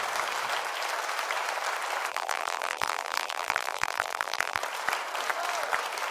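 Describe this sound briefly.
Theatre audience applauding: dense, steady clapping from many hands.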